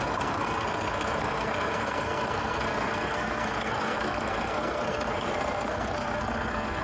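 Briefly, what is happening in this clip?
Warmed-up 12.7-litre Detroit Series 60 diesel idling steadily. It is heard first as a low hum from inside the truck's cab.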